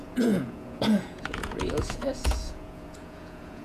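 A man with a cold coughs twice, hoarsely, then types a quick run of keystrokes on a computer keyboard.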